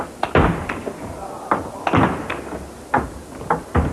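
Table tennis rally: the celluloid ball knocking off the players' bats and bouncing on the table, a run of sharp knocks about two a second with a short ring after each.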